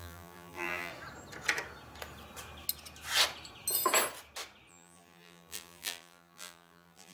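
Clicks and knocks of an allen wrench and a circular saw being handled, loudest in a scraping knock and a rattle about three and three and a half seconds in, then a few sparse single clicks.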